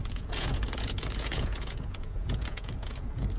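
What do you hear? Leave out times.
Rain drumming on the windshield and body of a moving car, over a steady low rumble of the car's engine and tyres on a wet road, heard from inside the cabin.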